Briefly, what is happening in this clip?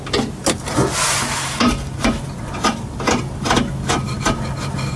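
Irregular small clicks and taps of a hose fitting being handled and tightened by hand onto the brass multivalve of an underslung LPG tank.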